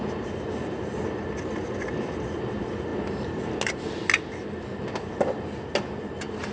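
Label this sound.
metal parts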